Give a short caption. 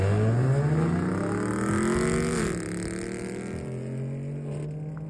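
Car engines pulling hard in a roll race, heard from inside a car: the revs climb steeply and drop at each gear change.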